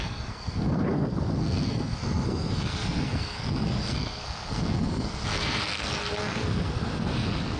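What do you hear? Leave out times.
ALZRC Devil Fast 450 SDC electric RC helicopter.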